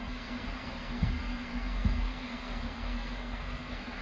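Room tone: a steady low hum with a faint steady tone, and two soft low thumps, one a little over a second in and one about two seconds in.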